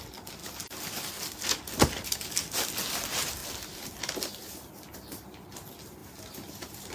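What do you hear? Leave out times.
Plastic bags and clothing being handled: intermittent, fairly faint crinkling and rustling, with a few sharp clicks.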